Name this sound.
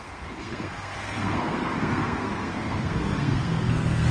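traffic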